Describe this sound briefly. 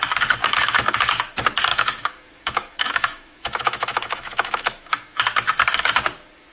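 Typing on a computer keyboard.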